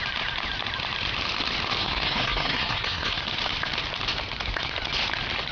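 Airsoft guns firing: many sharp pops in quick, irregular succession. Under them runs a constant crackling rustle of movement through dry leaf litter.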